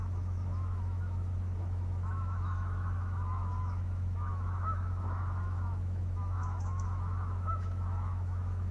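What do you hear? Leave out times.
Waterfowl calling in the distance on and off through the first two-thirds, over a steady low hum.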